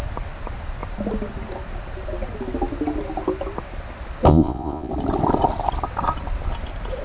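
Underwater sound: a steady low water noise with a few wavering tones, then one sharp, loud crack about halfway through as a speargun fires, followed by scattered clicks.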